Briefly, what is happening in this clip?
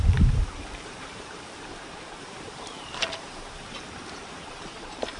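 Steady rush of a flowing stream.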